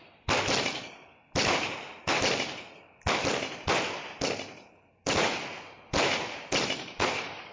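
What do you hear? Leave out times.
100-shot firework cake firing its shots in quick succession.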